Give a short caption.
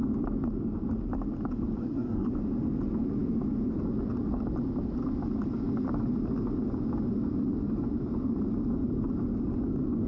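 Steady wind rumble on the microphone of a camera moving along on a bicycle, mixed with the tyres rolling over asphalt.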